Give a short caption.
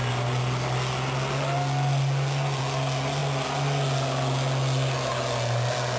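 Competition pulling tractor's engine at full throttle on its run down the pulling track, a loud steady low drone.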